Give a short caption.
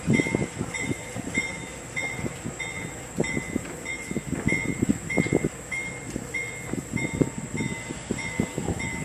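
A railroad locomotive near the station.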